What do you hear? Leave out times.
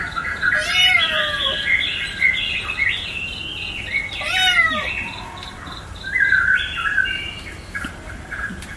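Kitten meowing again and again.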